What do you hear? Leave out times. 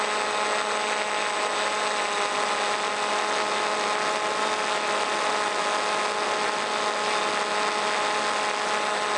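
RC model plane's motor and propeller running at a steady speed, heard through a camera mounted on the plane in flight: a constant whine of several steady pitches over rushing wind noise.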